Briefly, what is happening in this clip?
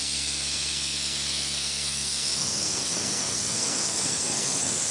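Compressed air hissing loudly and steadily from a hand-held hose lance, blasting dust off the road surface to prepare it for bitumen, over the steady drone of an engine.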